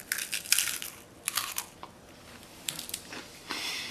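Crunchy puffed-rice snack (a rice roller) being bitten into and chewed, crunching in several short bursts.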